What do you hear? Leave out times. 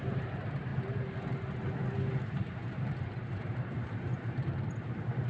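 Car engine and road noise heard inside the cabin at highway speed: a steady low engine drone under tyre and wind noise.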